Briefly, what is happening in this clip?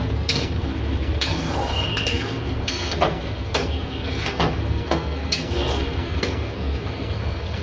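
Metal spatula scraping and knocking against a metal kadai as chicken curry is stirred, in irregular clicks and scrapes.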